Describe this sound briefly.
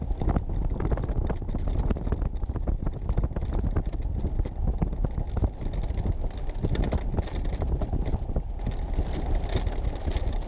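Vehicle driving over a rough off-road trail on an old railway bed: a steady low rumble of engine and tyres with many small knocks and rattles, and wind buffeting the microphone.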